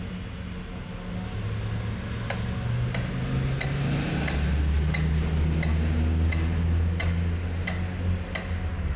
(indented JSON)
{
  "title": "Moscow, Izmailovsky Park - Building a pedestrian bridge",
  "date": "2011-07-10 21:28:00",
  "description": "Building, People, Street traffic",
  "latitude": "55.77",
  "longitude": "37.75",
  "timezone": "Europe/Moscow"
}